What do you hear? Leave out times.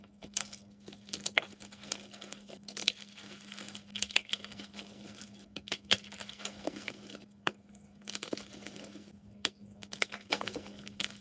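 Hands squeezing and crushing fresh white gym chalk in a bowl: a dense, irregular crunching and crumbling with many sharp little snaps as the blocks break into powder, over a faint steady low hum.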